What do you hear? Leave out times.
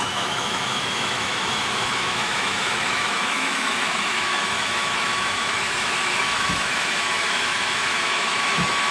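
A food processor motor spins its S blade through frozen cherries to make sorbet.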